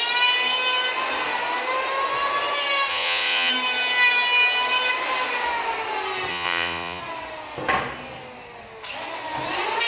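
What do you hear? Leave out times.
Handheld electric planer planing a pallet plank, its motor whine sagging in pitch under the cut and recovering over several long passes.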